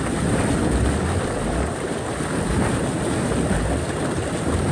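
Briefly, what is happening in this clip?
Lake spillway outflow gushing from a corrugated metal culvert pipe and splashing into a creek: a loud, steady rush of water, with the lake at a very high level.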